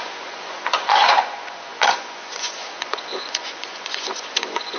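A flathead screwdriver clicking and scraping against the steel guide bar and plastic frame of a CD laser pickup mechanism as the bar is pushed loose. There are two sharp clicks, the loudest about a second in and another about two seconds in, with small ticks between and after them.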